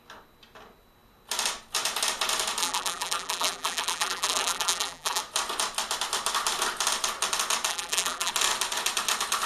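Smith Corona electric typewriter being typed on fast: a dense run of sharp mechanical clacks, several a second, starting about a second in, with a brief pause near the middle.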